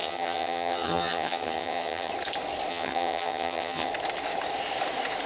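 A cat sniffing at food in an open refrigerator: a few short, soft sniffs and small clicks over a steady low hum.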